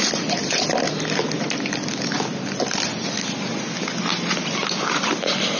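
Clear plastic adhesive tape crinkling and crackling as hands press it around a battery on a cardboard piece, with irregular small clicks and rustles of cardboard being handled.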